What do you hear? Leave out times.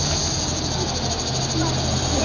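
Insects chirring in a high, rapidly pulsing chorus that swells and fades in long stretches, over a low steady hum.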